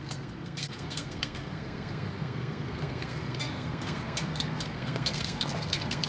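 Sharp metallic clinks of several steel sword blades knocking together as they are picked up and handled, over a steady low rumble.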